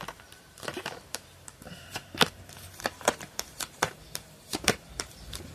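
Tarot cards being handled and dealt onto a cloth-covered surface: an irregular run of sharp card taps and flicks.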